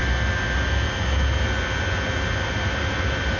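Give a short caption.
Shockwave jet truck's Pratt & Whitney J34 jet engines running steadily with the truck standing still, a loud rush with a steady high whine.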